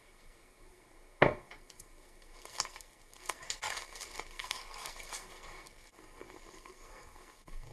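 A sharp knock about one and a half seconds in, then plastic cling film crinkling as it is peeled off a glass bowl of melted marshmallows. Near the end, a whisk stirring the sticky melted marshmallow in the bowl.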